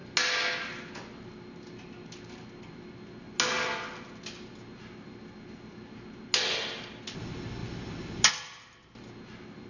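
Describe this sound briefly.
Prince Rupert's drops of tempered glass bursting.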